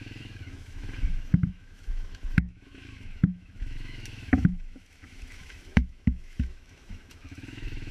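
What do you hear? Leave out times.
Off-road motorcycle engine running at low revs on a rough dirt trail.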